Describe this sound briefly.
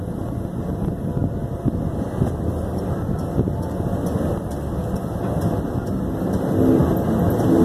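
Indistinct voices over a steady low rumble of outdoor noise.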